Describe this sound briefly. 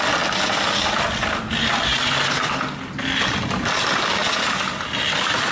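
Remote-control model dump truck driving over paving stones: a rattly, clicking whir from its small geared motor and wheels, in several runs broken by short pauses.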